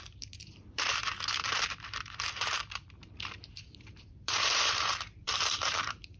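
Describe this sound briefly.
Loose plastic LEGO pieces clattering and scraping in a tray as a hand rummages through them.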